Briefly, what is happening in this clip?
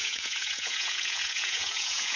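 Steady gush of running water with a few small knocks scattered through it, cutting in and out abruptly.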